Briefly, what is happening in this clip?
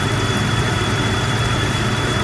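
Aquarium air pump humming steadily, with a constant thin high whine, while its air stone bubbles in the tank.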